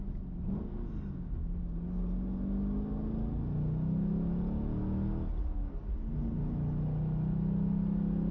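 Chevrolet Camaro SS V8 accelerating hard in a full-throttle pull, heard from inside the cabin through the stock exhaust. The engine pitch climbs, breaks briefly about five and a half seconds in where a gear change drops it, then climbs again.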